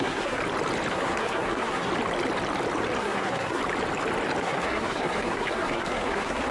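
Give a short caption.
A shallow, rocky river rushing past in a steady, even flow of water.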